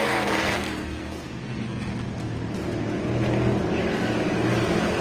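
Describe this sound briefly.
Race car engines running on a short oval track, their pitch rising and falling as cars accelerate and pass.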